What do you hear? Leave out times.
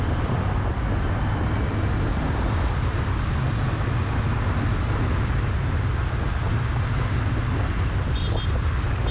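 Steady rush of wind and road noise on a GoPro carried on a moving two-wheeler, a dense low rumble with engine and traffic noise mixed in.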